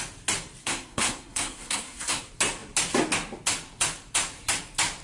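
A hammer striking repeatedly at an even pace, about three blows a second.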